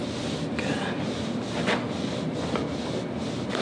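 Soft rubbing of hands on the patient's ankles and shoes, then a single short crack near the end as the chiropractor pulls on both ankles: the ankle joints releasing.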